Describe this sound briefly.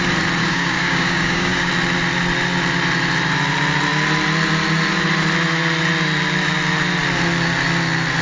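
Small quadcopter's electric motors and propellers whining continuously, the pitch wavering up and down with the throttle over a steady hiss.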